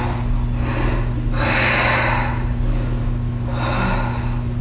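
A woman's breathing during a held yoga pose: three faint breaths, the middle one the longest and strongest, over a faint steady hum of room tone.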